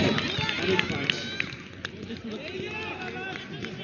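Players' voices calling and shouting across an open cricket field, with two short sharp knocks about one and two seconds in.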